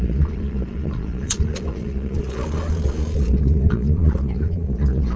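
Boat engine running steadily at idle, a low hum over rumble, with a sharp click about a second in.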